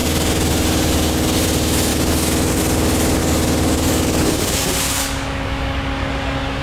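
Compressed air hissing loudly from a workshop air hose for about five seconds, then cutting off, over the steady hum of shop machinery that changes pitch a little before the hiss stops.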